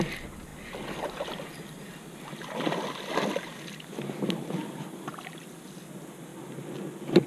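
A small hooked largemouth bass splashing at the water's surface in short, irregular bursts as it is reeled to the bank, with one sharp knock near the end.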